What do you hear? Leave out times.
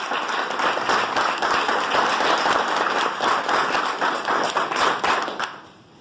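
Audience applauding.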